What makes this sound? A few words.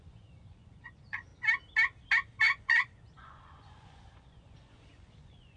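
turkey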